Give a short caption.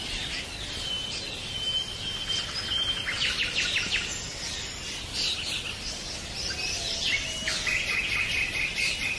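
Birds chirping and trilling in many short overlapping calls over a faint steady hiss.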